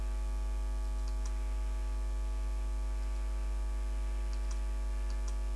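Steady electrical mains hum with a stack of overtones, unchanging throughout, with a few faint short clicks about one and a half seconds in and again around four and a half seconds in.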